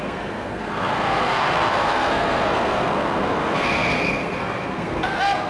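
Ice hockey crowd noise: a steady roar that swells about a second in and eases again. A short high whistle blast comes about four seconds in, and shouts rise from the crowd near the end.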